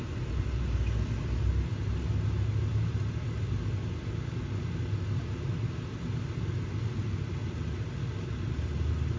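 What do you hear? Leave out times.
A steady low rumble throughout.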